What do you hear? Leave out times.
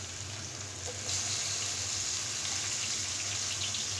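Chopped onions sizzling in hot oil in a frying pan.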